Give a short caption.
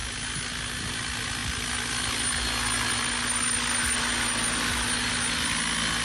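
Electric scale RC helicopter, a Lama body on Align T-Rex 700 mechanics, hovering low: rotor blades whooshing and chopping over the steady whine of its onboard simulated turbine sound.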